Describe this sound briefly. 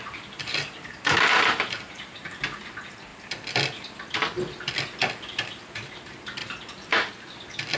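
Paintbrush tapping, dabbing and scraping in a disposable aluminium foil tray of wet paint: scattered light clicks and crinkles of the foil.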